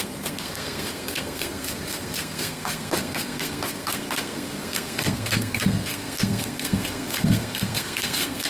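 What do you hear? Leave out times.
Flat paintbrush with a little dry gold metallic paint rubbed lightly in short strokes over a polyester frame, dry-brush antiquing.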